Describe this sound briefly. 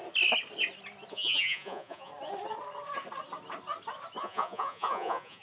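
Rooster squawking and clucking while held and restrained for a spur trim.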